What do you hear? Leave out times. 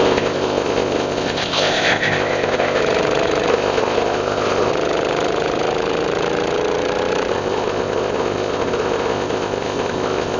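Go-kart engine running hard, heard from onboard.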